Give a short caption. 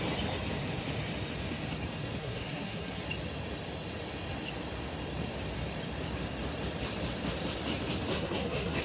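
CSX manifest freight train's tank cars and hoppers rolling past, a steady rumble of steel wheels on rail.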